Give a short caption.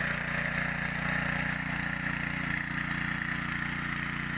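Small Honda petrol engine on a two-wheel hand tractor running steadily under load as the tractor works a flooded rice paddy.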